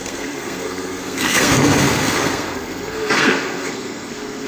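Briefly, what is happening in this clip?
Excavator diesel engine running under load while digging broken rock, with repeated loud, rough rushing and scraping surges.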